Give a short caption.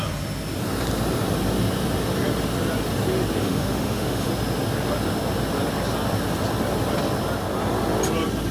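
de Havilland Canada DHC-6-300 Twin Otter's two Pratt & Whitney PT6A turboprops and propellers running at low power while taxiing, heard from inside the cabin.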